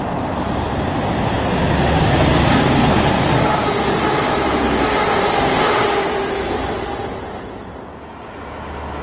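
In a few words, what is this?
train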